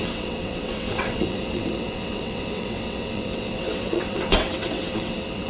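A steady electrical hum with several fixed tones starts abruptly and runs on, with a couple of light knocks, one about half a second in and one a little past the middle.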